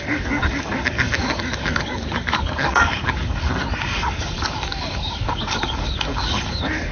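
Ducks quacking faintly and intermittently, with small clicks of hands working a paste in a steel bowl and one sharper click about two and a half seconds in.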